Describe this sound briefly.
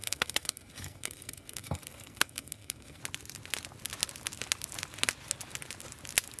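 Wood campfire crackling.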